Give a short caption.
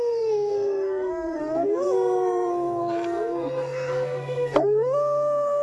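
Several wolves howling together: long, overlapping howls that slide up and down in pitch.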